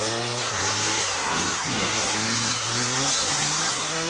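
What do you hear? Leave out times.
Rally car engine accelerating hard through several gear changes, its pitch climbing and falling back at each shift.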